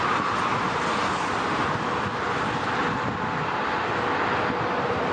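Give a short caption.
Boeing 777-300 jet engines at taxi power, heard from a distance as a steady rumbling roar with a faint held whine, with wind on the microphone.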